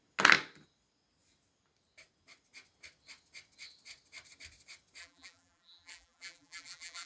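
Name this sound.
marker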